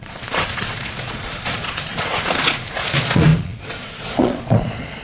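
Clear plastic shrink wrap being peeled off a card box and crumpled in the hands, crinkling throughout, with a few short knocks of boxes set down on the table, the loudest about three seconds in.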